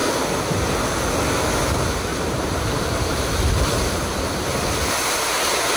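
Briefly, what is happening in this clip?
Heavy ocean surf crashing and surging against a rocky shoreline, a continuous rolling wash of water and spray.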